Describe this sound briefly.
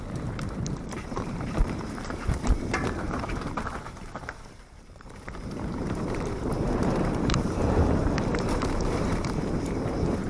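Mountain bike riding fast down a dirt forest trail: tyres rolling over leaves and dirt with steady wind noise on the microphone.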